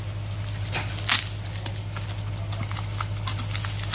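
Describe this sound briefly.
Brown packing tape and paper courier wrapping being torn and crinkled off a parcel by hand.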